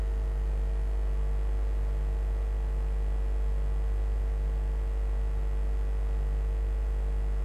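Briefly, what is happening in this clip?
Steady electrical mains hum, very low and unchanging, with a few faint steady higher tones above it and no voice.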